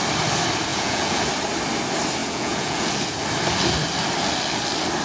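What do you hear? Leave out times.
Excavated earth sliding and tumbling off the tail of a trailer in a steady rushing crumble, with a few heavier lumps landing. The load is carried out by a hand-cranked homemade rolling floor, a PVC sheet winding onto a water-pipe roller.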